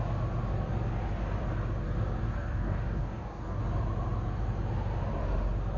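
Excavator's diesel engine running steadily, heard from inside the operator's cab.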